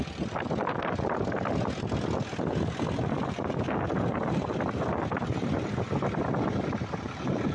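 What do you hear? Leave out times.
Vintage Massey Ferguson tractor engine running under load while pulling a plough through heavy, wet soil.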